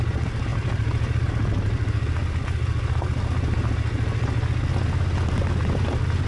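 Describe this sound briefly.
BMW F 850 GS parallel-twin engine running steadily at low speed, with a low, even hum. Loose stones crackle under the tyres on the gravel track.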